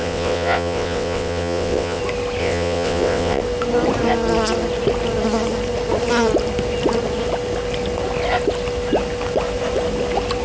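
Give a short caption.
Outdoor bush ambience: a steady hum under scattered soft clicks.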